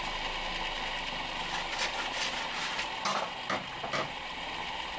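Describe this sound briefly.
Homemade mini wood lathe running steadily as it turns a wooden workpiece.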